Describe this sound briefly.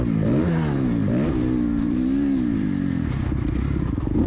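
Motocross bike engine, heard from on board, revving up and down again and again as the rider works the throttle around the track.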